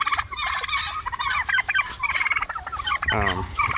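Turkey toms gobbling again and again, several rapid rattling gobbles in quick succession, as rival toms strut and display at each other.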